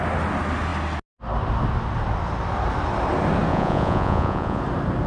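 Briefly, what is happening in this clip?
Highway traffic: cars and a pickup truck driving past, a steady loud rush of tyres and engines.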